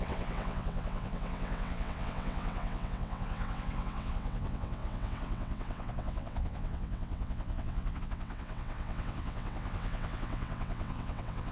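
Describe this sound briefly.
Helicopter hovering, its rotor blades chopping steadily.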